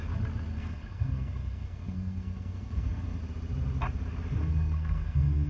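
ATV engine running as the quad rides along, its pitch rising and falling as the throttle changes. A brief, loud high-pitched sound cuts in right at the end.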